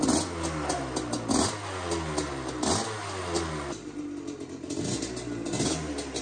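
Yamaha Tri-Z 250's two-stroke single-cylinder engine running and being blipped: the revs rise and fall back about five times, with a steadier stretch in the middle. A light clatter rides over the exhaust note.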